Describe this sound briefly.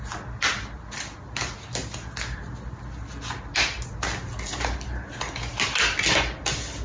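A deck of tarot cards being shuffled by hand.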